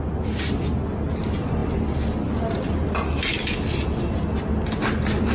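A steel plate clinks once sharply about three seconds in, followed by a run of lighter clicks and ticks, over a steady low background hum.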